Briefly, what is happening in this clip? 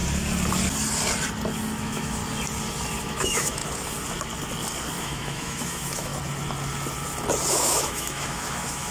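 Hands squeezing and crumbling wet red dirt in a tub of muddy water.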